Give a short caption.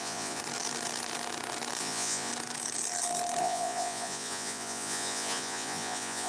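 MIG welding arc crackling steadily as a bead is laid on a steel reinforcement plate on a truck rear axle housing, with a steady low hum underneath.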